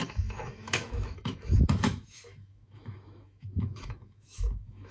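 Irregular plastic clicks and knocks from a small L0-LA59 droid toy being handled and turned in the hand, the sharpest about one and two seconds in.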